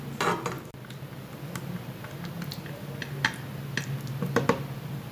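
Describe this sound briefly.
Metal spoon faintly scraping and clicking against a glass baking dish as minced-meat sauce is spread over lasagna sheets.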